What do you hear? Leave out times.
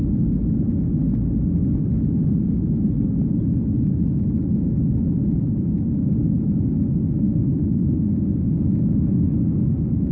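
Cabin noise inside a Boeing 737-800 climbing just after takeoff: its CFM56-7B jet engines at high thrust, heard as a loud, steady deep rumble with air rushing past the fuselage.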